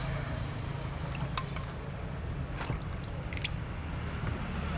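Plastic scrub brush scrubbing a stainless steel part of a coconut milk pressing machine in a basin of water, with water sloshing and a few sharp clicks of the brush or metal. A steady low hum runs underneath.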